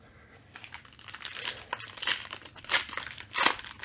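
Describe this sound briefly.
Wrappers of Panini Contenders Baseball trading card packs crinkling and tearing as the packs are opened by hand.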